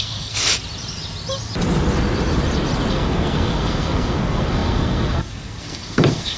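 Steady outdoor town ambience, an even low wash of noise with faint bird chirps, that drops away about five seconds in; a single thump follows near the end.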